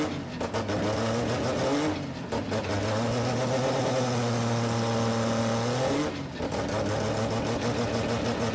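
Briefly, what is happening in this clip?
Red Bull Mazda MX-5 drift car's four-rotor rotary engine idling steadily.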